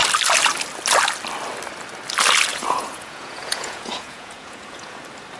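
Water splashing and dripping in short bursts, the loudest about two and a half seconds in, as a big landed trout is handled in the water; the splashes grow fainter and stop over the last second and a half.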